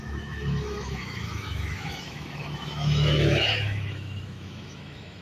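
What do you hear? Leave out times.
A motor vehicle passing close by on the road.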